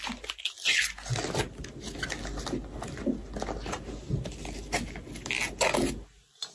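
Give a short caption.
Tough outer bracts of a banana blossom being peeled and snapped off by hand.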